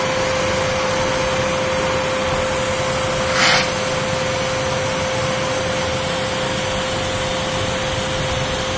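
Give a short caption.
Kärcher SE 6.100 spray extractor's vacuum motor running steadily with a constant tone as its upholstery nozzle is drawn over a fabric sofa.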